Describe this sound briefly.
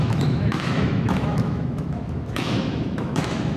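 Volleyballs struck by hands and bouncing on the court floor during a warm-up: many irregular sharp slaps and thuds, overlapping from several players at once, ringing in a large sports hall.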